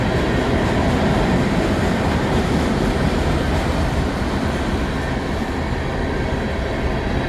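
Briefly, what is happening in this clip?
Union Pacific manifest freight train rolling past.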